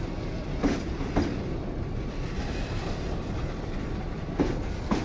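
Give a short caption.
Freight train of hopper wagons rolling slowly past, a steady rumble broken by wheel clacks over a rail joint.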